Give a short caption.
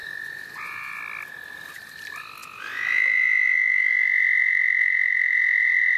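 Frog and toad chorus on a spring night, led by an American toad calling close by.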